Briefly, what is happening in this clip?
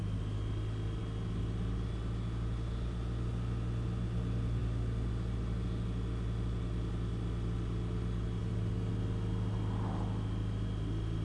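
Touring motorcycle's engine running steadily at road speed, heard from the bike itself, with a steady rumble.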